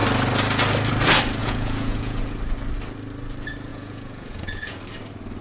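Diesel engine of a site dumper running close by with a steady low drone, with clanks and rattles over it. A few short high beeps come in the second half.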